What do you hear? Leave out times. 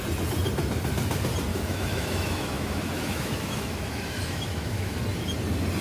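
Double-stack intermodal container freight train rolling past at close range: a steady rumble of the stack cars, with the wheels clicking repeatedly over the rails.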